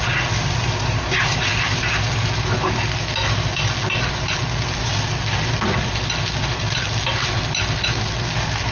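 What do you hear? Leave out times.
Beaten egg sizzling in butter in a nonstick frying pan as it is stirred with wooden chopsticks.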